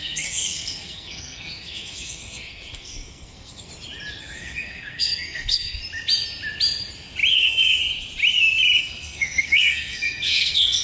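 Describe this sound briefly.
Songbirds chirping and singing: a busy run of high, quick chirps and short warbled phrases that come in clusters, fairly faint.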